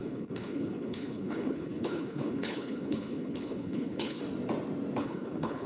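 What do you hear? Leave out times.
Hand hammer striking red-hot steel on an anvil: a rapid, uneven run of sharp ringing metal blows over a steady low rushing noise.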